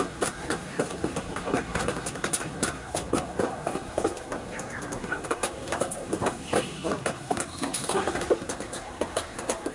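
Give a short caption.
Half-grown chickens pecking at their feed: a dense run of irregular sharp taps, with a soft call now and then.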